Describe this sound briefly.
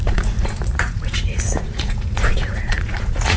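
Rotisserie chicken being torn apart by hand: crispy skin and meat pulled off in sticky, wet crackles and sharp snaps.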